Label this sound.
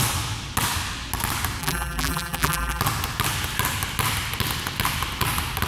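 basketball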